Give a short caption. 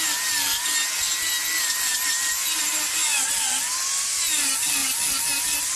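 Handheld electric carving grinder cutting into wood: a steady motor whine that keeps dipping and recovering as the bit bites into the wood, over a dense grinding hiss.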